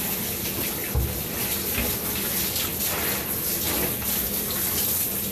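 Water spraying steadily from a handheld shower head onto a small dog's wet coat in a bathtub as the shampoo is rinsed out. A soft thump comes about a second in.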